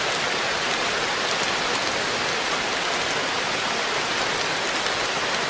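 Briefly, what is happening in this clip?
Steady rain falling on a garden koi pond.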